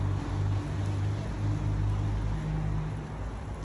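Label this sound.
vehicle engine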